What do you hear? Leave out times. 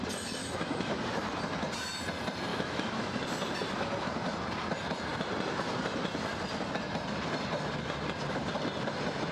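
Container flat wagons of a long freight train rolling past close by: the steady rumble and rattle of many steel wheels running over the rails, with a few brief high-pitched squeaks mid-way through.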